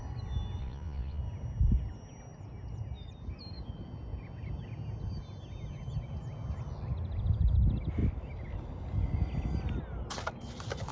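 Wind rumbling over the microphone, with two stronger gusts about one and a half seconds in and about seven and a half seconds in, while small birds chirp in the background.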